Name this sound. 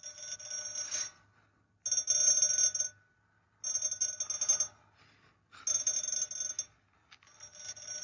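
signal bell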